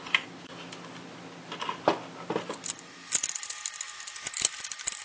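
A few soft plastic clicks as a cable connector is handled. Then, from about halfway, screws are driven into the robot vacuum's LIDAR mount: a fast run of ratcheting clicks over a faint steady whine.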